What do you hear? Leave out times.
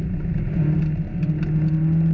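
Rally car's engine running at high, steady revs on a gravel stage, heard from inside the cabin.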